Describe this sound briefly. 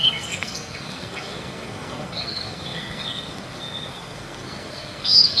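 Blue-and-white flycatcher singing.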